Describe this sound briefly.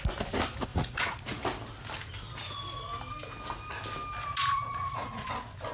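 Labrador Retriever puppies and their mother moving about on a tile floor.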